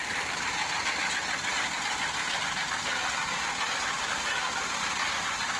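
Small engine of a one-bagger concrete mixer running steadily on site, an even mechanical noise with no change in speed.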